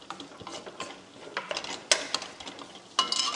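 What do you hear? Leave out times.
Wooden spatula stirring and scraping diced potatoes around a stainless steel kadai.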